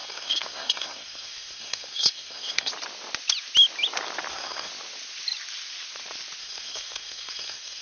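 Shovel and pick digging into dirt: scraping of soil and repeated sharp knocks of the tool blades striking the ground. Short bird chirps are heard in the woods several times, one of them with the loudest knock just under four seconds in.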